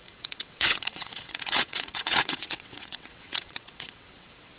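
Shiny foil wrapper of a 2013 Panini Elite Extra Edition trading-card pack being torn open and crinkled by hand: a quick run of sharp crackles, loudest about one, two and two and a half seconds in, then a few softer rustles.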